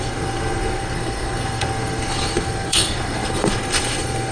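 A sharp click about three seconds in, then a softer click under a second later: an Ethernet cable's RJ45 plug latching into a router port.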